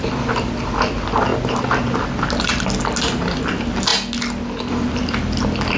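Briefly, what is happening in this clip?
Close-miked mukbang eating sounds: wet chewing and lip smacking of a person eating rice, curry and noodles by hand, full of small sharp clicks, with two louder clicks late on.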